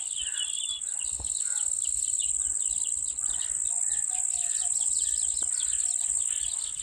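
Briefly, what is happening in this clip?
Steady high-pitched chorus of insects.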